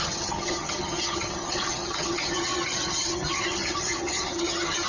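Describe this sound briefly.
A metal spoon stirring soaked gelatin in a small stainless steel bowl set in hot water, melting it in a double boiler. It makes a quick, irregular run of clinks and scrapes against the steel.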